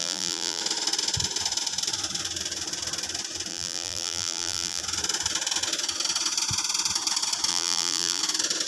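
A steady, loud mechanical hiss with a buzz in it, running without a break, with a couple of faint low thumps beneath it.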